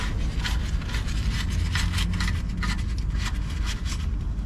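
Oil drain plug being threaded into the oil pan by hand: light, quick scraping and rubbing strokes, several a second, over a steady low rumble.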